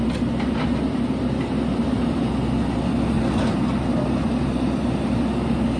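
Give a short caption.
JCB 3DX backhoe loader's diesel engine running steadily under load as the backhoe arm digs and moves soil, with a few short sharp knocks at scattered moments.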